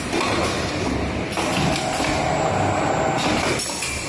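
Automatic wire ring forming and welding machine running as it feeds wire through its straightening rollers: a steady mechanical noise with several sharp clicks.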